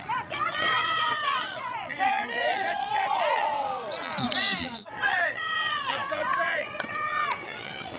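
Sideline spectators yelling and cheering during a running play, many excited voices overlapping.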